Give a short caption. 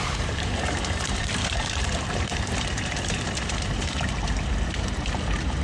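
Water trickling steadily, with a few light knocks and clicks scattered through it.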